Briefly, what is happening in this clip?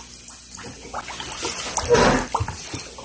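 Water splashing in a plastic basin as a plastic-bottle toy boat is set down and pushed in by hand.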